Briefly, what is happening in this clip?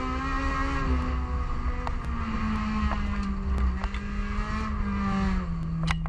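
Rally car engines at full throttle.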